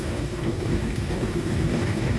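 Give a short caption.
Beyer-Garratt narrow-gauge steam locomotive running, heard from its footplate.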